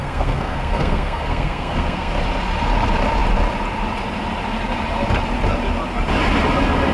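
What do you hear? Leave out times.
Steady low road and engine rumble inside a moving car, picked up by a dashcam.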